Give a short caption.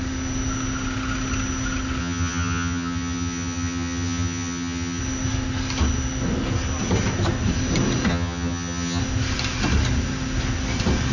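Miyano LM-11 CNC lathe running, with a steady hum and a high whine.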